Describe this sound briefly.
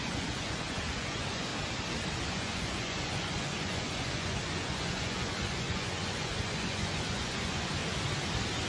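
Floodwater rushing out of an open dam spillway.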